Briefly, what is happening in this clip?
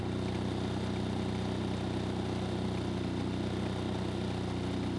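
Yamaha EF3000iSE inverter generator's single-cylinder four-stroke engine running at a steady speed under a 2500-watt heater load, holding an even pitch and level throughout.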